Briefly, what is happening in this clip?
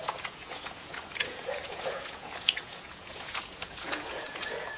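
Several Siberian husky puppies lapping milk from a shallow plastic dish: many quick, irregular wet clicks and slurps, with a few soft grunts among them.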